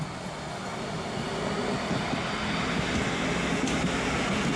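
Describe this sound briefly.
A low-floor articulated electric tram passing on a curved ballasted track.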